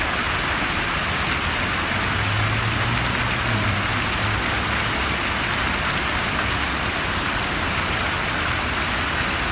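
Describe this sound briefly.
Fountain jets splashing steadily into a tiled pool: a continuous rush of falling water.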